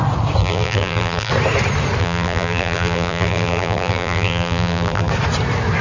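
Park ambience: a steady low rumble from wind on the microphone, with a few sharp clicks and some brief birdsong chirps, a couple of them rising in pitch.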